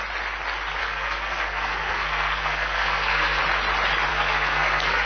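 Crowd of supporters applauding steadily, swelling a little as it goes on, over a low steady hum.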